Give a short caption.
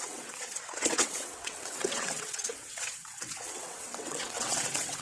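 Water splashing and sloshing in a plastic tub as hands break up and squeeze a soaked sand-cement block under water, with many irregular splashes.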